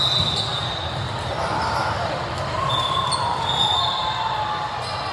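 Volleyball gym din echoing in a large hall: ball contacts and players' and spectators' voices and shouts. A high, steady whistle sounds twice, once at the start for over a second and again about three seconds in as the rally ends.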